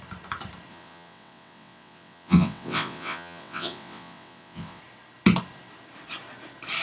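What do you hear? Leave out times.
Typing on a computer keyboard: a stream of irregular key clicks.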